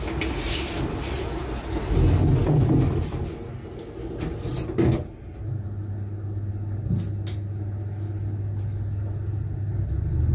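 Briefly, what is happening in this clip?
Passenger elevator.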